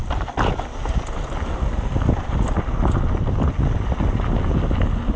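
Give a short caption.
Riding a Trek Session 9.9 downhill mountain bike fast over a rough, rooty trail: wind rushing on the action camera's microphone, tyres rumbling over dirt, and the bike's chain and frame clattering with sharp knocks over roots and drops.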